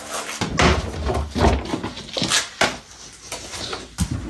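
Carpeted trunk floor panel of a BMW E60 being lifted out and handled: a sharp knock about half a second in, then a few softer knocks and rustles.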